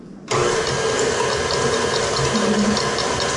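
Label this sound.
stand mixer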